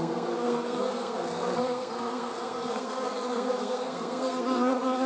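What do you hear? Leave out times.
Wasp buzzing in flight: a continuous wingbeat drone whose pitch wavers as it hovers and darts, with a few brief louder swells.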